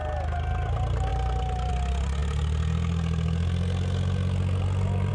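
Preet 955 tractor's diesel engine running steadily under load as the tractor balances on its rear wheels in a wheelie, its low rumble growing fuller about two and a half seconds in.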